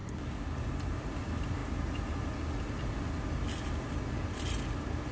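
Car running, heard from inside the cabin as a steady low rumble, with two brief sharper sounds about three and a half and four and a half seconds in.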